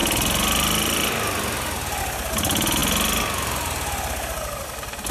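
A 1997 Club Car DS golf cart's petrol engine running, revved up and let back down about three times, roughly every two and a half seconds. It is shown as a fully working engine.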